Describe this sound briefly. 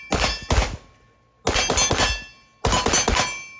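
Rapid strings of pistol shots, several sharp reports fired in quick succession in each string. There are about seven strings, separated by brief pauses.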